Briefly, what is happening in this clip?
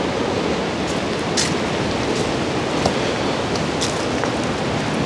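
Steady outdoor rushing noise, with a few light clicks and snaps scattered through it.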